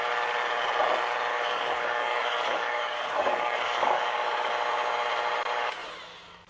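SmartPower electric hand mixer running steadily, its beaters blending molasses into creamed butter and sugar in a glass bowl. It winds down about five and a half seconds in, followed by a few light clicks.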